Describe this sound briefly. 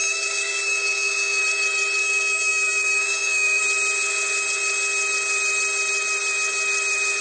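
A handheld rotary tool grinding into a glass test tube turning in a lathe, with the machines' steady whine underneath.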